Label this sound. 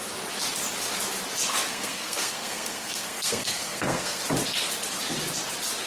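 hiss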